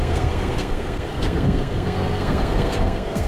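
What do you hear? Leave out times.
Yamaha motorcycle engine running steadily at cruising speed, heard from on the moving bike, with wind rushing over the microphone.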